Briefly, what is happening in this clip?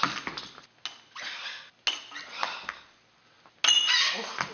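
Repeated sharp clinks and knocks, several with a brief glassy ring, from spinning hook kicks striking at a glass bottle.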